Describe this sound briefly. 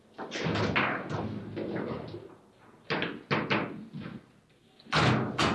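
Foosball table in play: irregular sharp knocks and slams as the ball is struck by the figures and the rods bang, coming in clusters.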